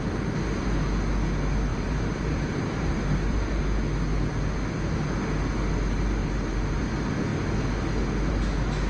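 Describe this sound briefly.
Steady low hum and hiss of an 81-760/761 Oka metro train standing at a station platform, heard from inside the car.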